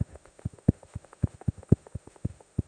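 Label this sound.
tablet taps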